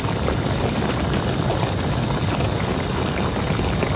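Chicken pieces sizzling steadily in a large kadai (wok), with fine crackling.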